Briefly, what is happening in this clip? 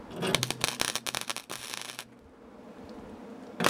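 MIG welder plug-welding shut holes in a truck's steel door panel.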